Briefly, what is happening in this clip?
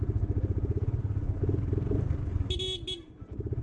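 Yamaha R15 V2's single-cylinder four-stroke engine with a loud exhaust, rolling at low speed with a rapid, even exhaust beat.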